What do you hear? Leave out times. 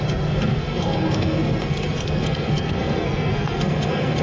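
Storm wind and breaking surf making a steady, dense rumble, with scattered sharp clicks through it.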